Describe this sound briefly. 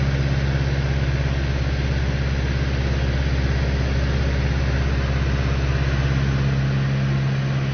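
Beechcraft 18's radial engines running steadily in flight, heard from inside the cockpit.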